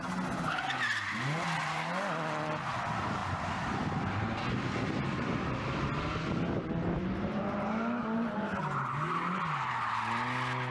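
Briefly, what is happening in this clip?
Nissan Silvia drift cars sliding through corners with their tyres squealing throughout. The engines rev up and fall back again and again as the throttle is worked mid-drift.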